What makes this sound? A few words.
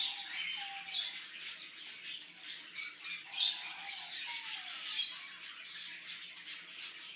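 small animals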